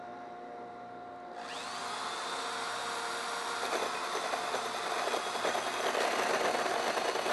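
A corded drill fitted with a hole saw starts about one and a half seconds in, its whine rising as the motor spins up. From about four seconds the hole saw cuts into a spinning wood blank on the lathe, a rough cutting noise that grows louder. Before the drill starts there is only a faint steady machine hum.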